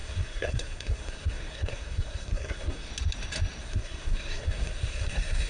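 Mountain bike jolting down a rough dirt trail, picked up by a chest-mounted camera: an irregular run of low thuds with a few sharp clicks and rattles.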